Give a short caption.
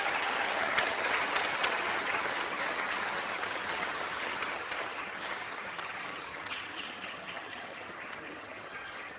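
An audience applauding.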